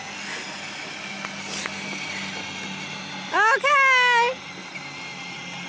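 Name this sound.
toy ride-on motor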